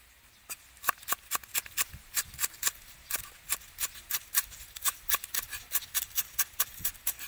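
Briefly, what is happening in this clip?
Cleaver chopping green onions on a round wooden chopping board.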